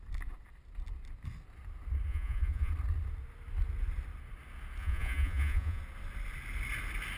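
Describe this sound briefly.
Hiss of sliding downhill over snow, with wind gusting on the microphone as low buffeting rumbles.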